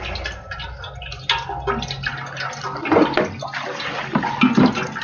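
Cooking oil poured in a thin stream into a steel pot, trickling and splashing on the pool of oil, with a few sharper clicks about three seconds in.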